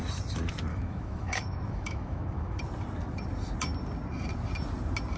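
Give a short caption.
Irregular metallic clinks and clicks, about eight, some with a short ring, from the metal parts and hand tool of a Kawasaki ZX6R front fork being taken apart. A steady low rumble runs underneath.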